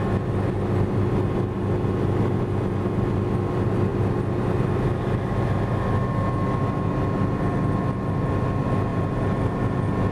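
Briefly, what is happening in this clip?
Small helicopter's engine and rotor running steadily, heard from inside the cockpit during a descending approach: a continuous loud drone with a steady high whine over it.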